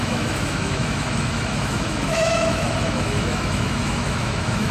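Steady low rumble of jet aircraft engines, with a brief horn-like tone about two and a half seconds in.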